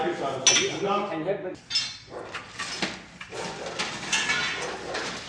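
Metal objects clinking and knocking as clutter is shifted about, with several sharp clanks that ring briefly, about two seconds in and again near four seconds; men's voices talk in the first second or so.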